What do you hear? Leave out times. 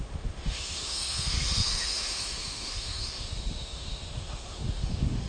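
Wind buffeting the microphone, a rough low rumble throughout.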